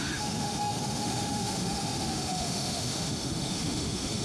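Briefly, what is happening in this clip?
A jet airliner's turbofan engines running at low power as it taxis: a steady whine of several tones over a rushing noise.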